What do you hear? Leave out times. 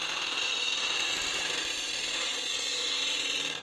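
Electric hand planer running over a plank, its motor whine dipping and recovering again and again as the blades bite and clear.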